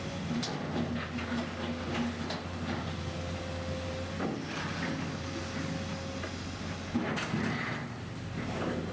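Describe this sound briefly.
Komatsu hydraulic excavator working rubble: its diesel engine runs steadily under constant clanking and knocking of metal and concrete debris, with a steady whine at times.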